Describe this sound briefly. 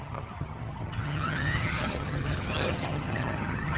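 Wiaorchi 1/16 brushless RC truck driving on concrete, its motor whine rising and falling over and over as it speeds up, slows and turns, over a rumble of tires and drivetrain.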